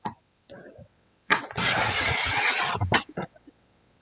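A wavy-edge paper trimmer's cutting head pushed along its track, slicing a narrow wavy strip from patterned scrapbook paper. It starts with a click about one and a half seconds in, scrapes steadily for just over a second and ends with a couple of clicks.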